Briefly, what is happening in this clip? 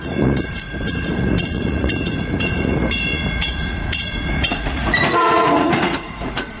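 South Shore Line electric commuter train passing over a street grade crossing.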